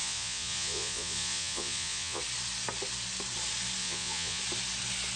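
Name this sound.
frying vegetables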